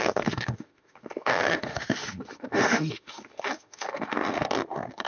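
A cardboard card box being struggled open by hand: irregular scraping and rubbing of the packaging in short bursts, with brief pauses.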